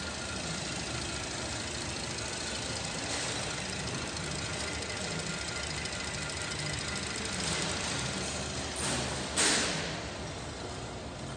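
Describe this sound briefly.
Holden Commodore 3.6-litre V6 idling steadily with the bonnet open.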